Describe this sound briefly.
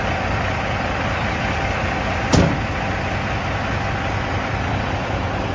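Semi-truck diesel engine running steadily during a tug test of the fifth-wheel coupling, with only the tractor brake released.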